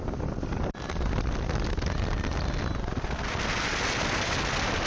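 Wind buffeting the microphone over the low rumble of a vehicle moving along a highway. A brighter rushing hiss builds about three seconds in.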